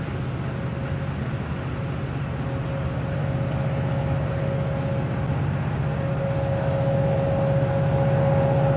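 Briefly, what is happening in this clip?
Union Pacific diesel locomotives approaching, their low engine hum growing steadily louder.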